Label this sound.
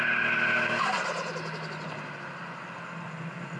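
car engine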